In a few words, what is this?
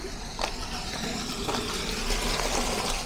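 footsteps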